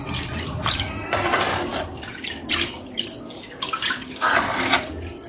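Soft, irregular splashes and drips of water in a plastic basin as leafy chickpea greens are rinsed in it.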